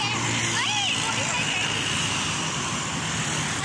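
Steady road traffic on a busy street, cars and motorbikes passing close by, with a brief voice in the first second.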